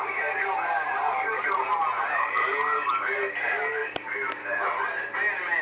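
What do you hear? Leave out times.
Voices coming in over a Galaxy Saturn CB base radio's speaker, thin and hard to make out, with a steady whistling tone over them at two points.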